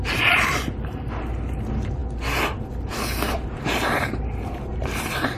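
Close-miked eating noises from a man gnawing meat off a large beef short rib bone, with about five short hissing breaths or sucks, the loudest near the start.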